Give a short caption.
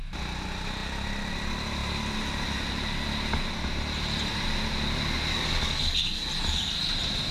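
Go-kart heard from the driver's helmet camera.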